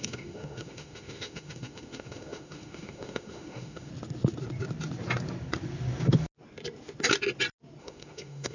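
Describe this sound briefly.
Screwdriver driving Phillips screws into the bearing retainer plate on a Suzuki DR650 engine's aluminium crankcase: small metal-on-metal clicks and scrapes.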